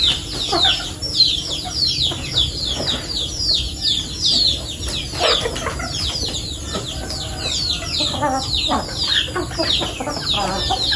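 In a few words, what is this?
chickens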